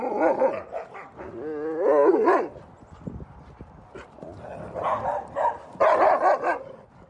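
A dog talking back: wavering, pitch-bending yowl-like vocalizations in three bouts, the first at the start, the second about one and a half seconds in and the last from about four and a half to six and a half seconds in.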